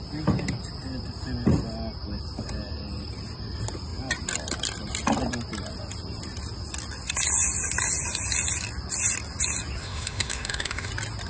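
Aerosol spray paint can hissing in one burst of about a second and a half, then two short puffs, over a steady high trill of crickets. A sharp knock comes about one and a half seconds in.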